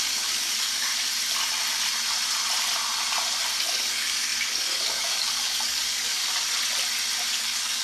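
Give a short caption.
Water from a garden hose running into a plastic-lined tank.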